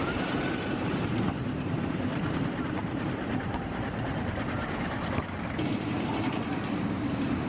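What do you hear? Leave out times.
Rocky Mountain Construction hybrid roller coaster train running along its steel track, a steady rumble of wheels on rail.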